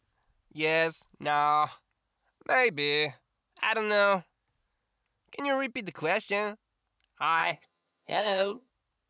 Speech > Solo speech
Surfer dude - kit - Generic lines kit
Subject : A bunch of generic voice lines and words/sentences. By OMAT in his van, with a surfer like tone. More in pack! Date YMD : 2025 August 06 Location : At “Vue de tout Albi” in a van, Albi 81000 Tarn Occitanie France. Shure SM57 with a A2WS windshield. Weather : Sunny and hot, a little windy. Processing : Trimmed, some gain adjustment, tried not to mess too much with it recording to recording. Done in Audacity. Some fade in/out if a one-shot. Notes : Some cringe sentence was said. We're aware it's poor and in retrospect I should have cut out the very end "laugh" sequence with the inappropriate "compliments" / comments. Please know, we were on a fun recording session and mood, and is not a thing we would say to someone or about someone IRL. While editing I did ask are sure you want to leave it in? "Yes" So I obliged. We shouldn't have built a character that objectifies women like this.
2025, 20s, A2WS, Adult, Dude, English-language, France, FR-AV2, generic, generic-lines, In-vehicle, kit, lines, Male, mid-20s, no, over-all, pack, phrases, RAW, sentences, Single-mic-mono, SM57, Surfer, surfer-dude, Tascam, VA, Voice-acting, yes